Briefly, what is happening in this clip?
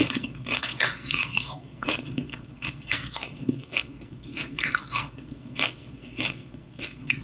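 Close-miked crunching and chewing of a chunk of charcoal: sharp, separate crunches as it is bitten and ground between the teeth.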